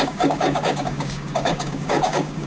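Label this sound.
scratch stylus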